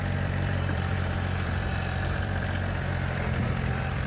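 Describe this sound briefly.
Iseki TXG23 compact tractor's 1.1-litre three-cylinder diesel engine running steadily while the tractor drives with a snowplow mounted.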